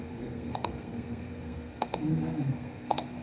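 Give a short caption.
Computer mouse clicking: a dozen or so faint, sharp clicks at irregular intervals, several of them quick double-clicks.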